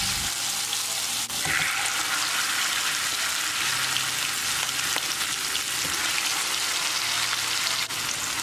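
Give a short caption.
Masala-coated kingfish pieces sizzling steadily as they shallow-fry in hot oil in a nonstick pan, with a few faint clicks along the way.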